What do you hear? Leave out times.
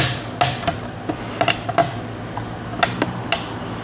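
Caso FastVac 500 vacuum sealer heat-sealing a bag seam: a low steady hum. About ten sharp clicks and knocks are scattered over it.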